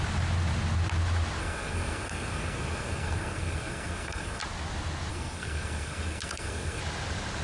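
Low room hum with a few small sharp clicks at irregular spacing, ending in a quick cluster of three late on. These are handling noises from a handheld camcorder.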